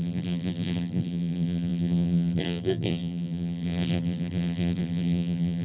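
Steady low hum of the meeting room's microphone pickup, with a short cough about two and a half seconds in and a few light paper rustles.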